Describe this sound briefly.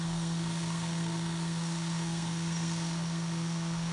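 CNC milling machine running steadily: a constant hum over an even hiss.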